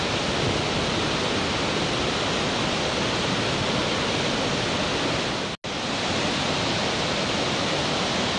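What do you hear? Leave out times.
Large waterfall and rapids: a steady, loud rush of falling water.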